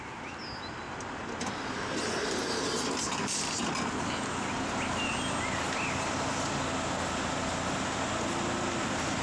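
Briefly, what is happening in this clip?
Saltsjöbanan electric commuter train coming into a station.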